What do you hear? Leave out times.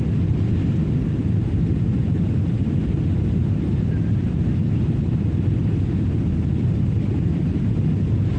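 Steady low drone of a jet airliner's engines and rushing air, heard from inside the passenger cabin on its descent.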